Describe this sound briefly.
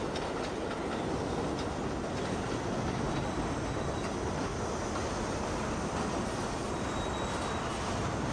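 R32 subway train running on an elevated steel structure.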